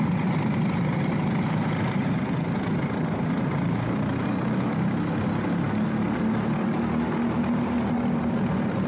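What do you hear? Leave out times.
Briggs & Stratton LO206 single-cylinder four-stroke kart engine running hard under race load, heard onboard, its pitch rising and falling slowly as the driver accelerates and lifts. Other karts' engines run close around it.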